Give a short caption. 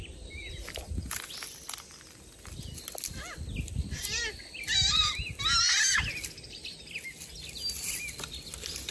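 Small birds chirping and singing.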